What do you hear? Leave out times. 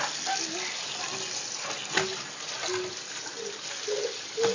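Tap water running into a metal pot of crabs in a stainless steel sink as they are rinsed, with a few sharp knocks of the pot being handled.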